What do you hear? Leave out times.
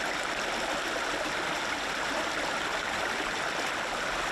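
Small rocky woodland stream running over stones.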